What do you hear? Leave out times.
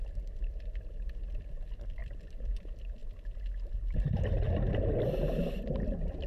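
A scuba diver breathing underwater.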